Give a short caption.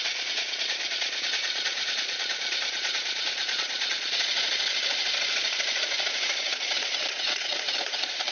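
Motorized Lego Technic snowmobile running: a small electric motor driving plastic gears and a rubber-and-plastic tread, giving a fast, steady plastic clatter.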